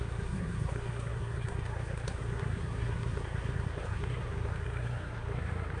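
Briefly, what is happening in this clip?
Kubota L2501 compact tractor's three-cylinder diesel engine running steadily while the front loader pushes brush and dirt.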